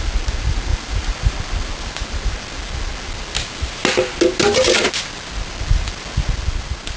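An arrow hits an empty plastic bottle and punches right through it: one sharp crack about four seconds in, then about a second of clattering as the bottle is knocked over.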